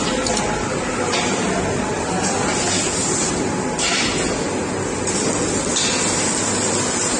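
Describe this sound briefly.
Factory machinery for making fryums (slanty chips) running steadily, a continuous mechanical hum and hiss with scattered knocks and clanks.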